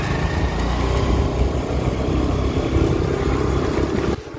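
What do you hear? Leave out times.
Scooter engine running with wind and road noise while riding.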